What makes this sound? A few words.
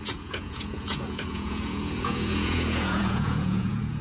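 vehicle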